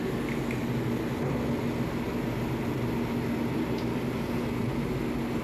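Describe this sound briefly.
Steady low mechanical hum of room air conditioning, with a couple of faint clicks.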